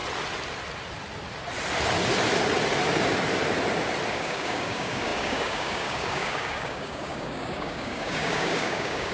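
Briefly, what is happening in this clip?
Small sea waves breaking and washing up a beach of smooth round black pebbles, the wash and backwash rolling and clattering the stones.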